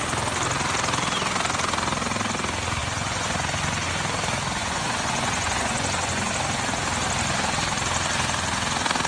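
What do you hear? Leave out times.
USMC CH-53E Super Stallion heavy-lift helicopter running steadily on the ground, its turboshaft engines and rotor making a loud, unbroken noise.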